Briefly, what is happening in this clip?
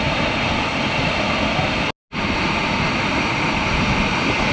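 Waterfall pouring onto a rock shelf, with water rushing across the shallow pool.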